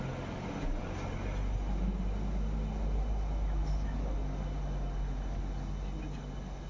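Low drone of a motor vehicle's engine, growing louder toward the middle and easing off near the end.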